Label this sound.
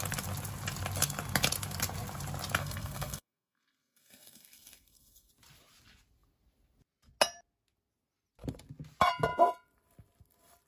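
frying egg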